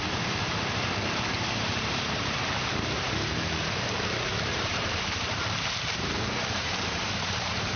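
A steady rushing noise covers the faint engine of an ATV revving unevenly as it ploughs through deep mud and water.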